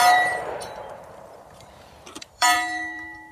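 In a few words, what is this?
pistol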